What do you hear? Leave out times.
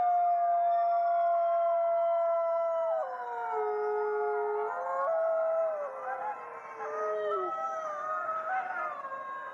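Many wolves howling in chorus, long overlapping howls at different pitches, led by a close gray wolf.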